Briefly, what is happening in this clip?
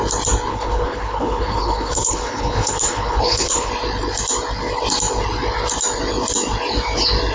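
Computer mouse clicking.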